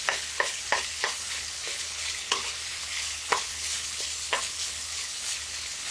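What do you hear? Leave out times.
Diced onion, peppers and ground meat frying in a nonstick pan with a steady sizzle, while a wooden spoon stirs and knocks against the pan.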